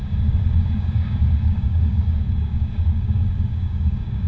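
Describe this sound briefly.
Steady low rumble of a car's engine and tyres heard from inside the cabin while cruising along the road.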